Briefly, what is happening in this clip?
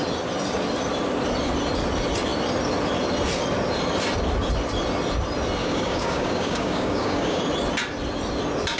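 Steady machinery noise in a hot-forging shop, with scattered light metallic clicks and clinks and a couple of dull low thuds.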